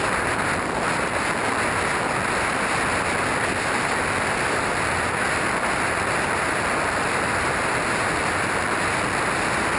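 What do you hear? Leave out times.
Steady, loud rushing noise of air streaming past a GoPro camera carried aboard a radio-controlled aircraft in flight, with no distinct tones or breaks.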